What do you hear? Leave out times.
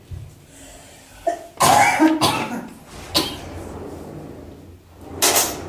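Hand work on sink cabinet fittings.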